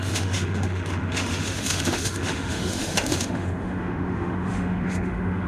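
Shallow river water splashing in quick, irregular bursts for about four seconds, then easing off, as a hooked rohu is hauled in on a hand line. A steady low hum runs underneath.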